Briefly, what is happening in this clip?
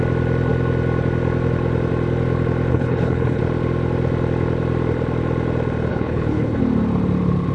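Ford Focus ST's 2.0-litre turbocharged four-cylinder idling, heard at the tailpipe of a straight single pipe with the muffler and resonator deleted. A steady exhaust drone.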